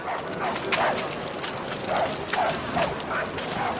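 A dog barking repeatedly in the distance: a string of about ten short barks, each falling in pitch, coming every quarter to half second.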